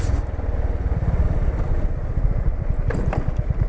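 A motorcycle engine running under way at a steady pace, heard close up as an even low, fast pulsing beat.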